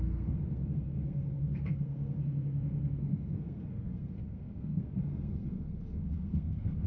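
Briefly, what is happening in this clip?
A single-car Stadler diesel railcar running on the rails: a steady rumble of engine and wheels with some held tones.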